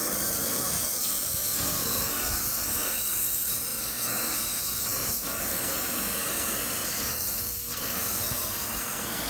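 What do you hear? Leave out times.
Brazing torch flame hissing steadily as it heats a copper pipe joint, swelling a little in loudness as the flame is moved.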